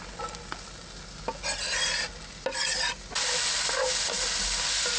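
Bell peppers, onions and garlic sizzling in a Dutch oven as they are stirred, with a few clicks and one sharp knock. The sizzle comes in short bursts at first, then runs loudly from about halfway.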